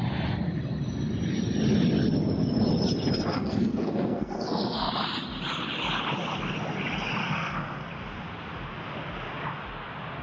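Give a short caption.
Jet aircraft flying low past.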